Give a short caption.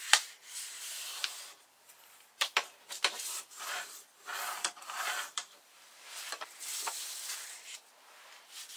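Sheets of paper being folded, creased and shuffled by hand, with irregular rustles and a few sharp taps.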